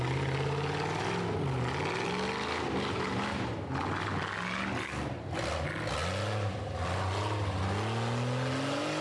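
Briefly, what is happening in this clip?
Rock buggy's engine revving hard and dropping back again and again.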